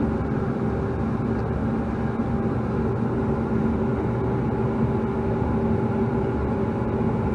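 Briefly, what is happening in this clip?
A click.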